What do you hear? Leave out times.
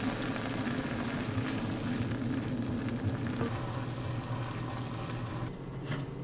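Hot enamelled cast-iron pan sizzling.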